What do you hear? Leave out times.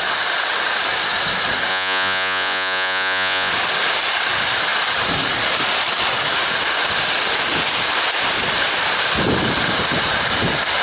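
Steady outdoor hiss with a few faint high steady tones, broken by soft knocks and rustles as a lightweight tent's fabric and guylines are handled.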